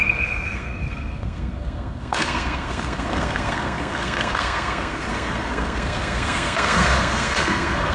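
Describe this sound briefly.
Hockey game rink noise: skates scraping and sticks knocking.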